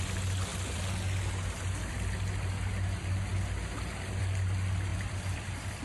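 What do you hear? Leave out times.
Small backyard pond waterfall splashing steadily, water spilling over stacked stones into a koi pond.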